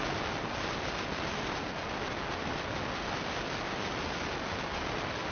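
Loud, steady static hiss from a blank, unrecorded stretch of analog videotape playing back, cutting off suddenly at the end.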